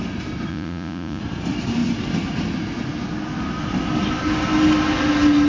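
Passenger train rolling past along the platform, its wheels running on the rails. From about halfway the locomotive comes close and a steady hum rises over the rolling noise, loudest near the end.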